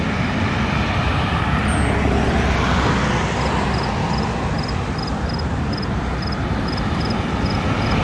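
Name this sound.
jet aircraft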